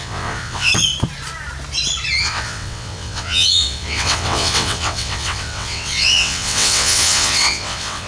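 Short, high-pitched bird chirps in several small clusters, over the sounds of a camera being handled on a fabric barbecue cover: a sharp knock about half a second in as it is set down, and a rustle near the end as it is lifted.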